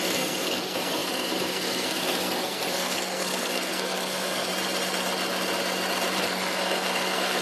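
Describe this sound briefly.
A power tool working wood: continuous abrasive noise over a steady motor hum.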